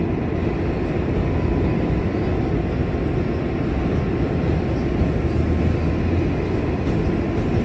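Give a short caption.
New York City 7 subway train running between stations, heard from inside the car: a steady low rumble of wheels on rail and traction motors, with a faint steady whine above it.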